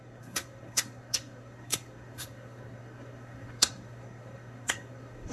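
Mouth sounds of eating chicken wings: a handful of short, sharp smacks and clicks from chewing and licking fingers, spaced irregularly over a few seconds. A voice starts near the end.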